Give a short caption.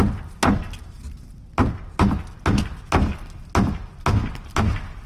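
Hammer driving nails into wood.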